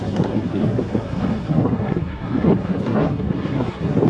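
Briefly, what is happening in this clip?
Wind buffeting the microphone of a handlebar-mounted GoPro, swelling and easing in gusts, over a mountain bike rolling along dry dirt singletrack with small rattles from bumps.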